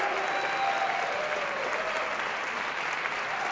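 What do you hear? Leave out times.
Concert audience applauding, rising at once to a full, steady applause with scattered shouts of voices.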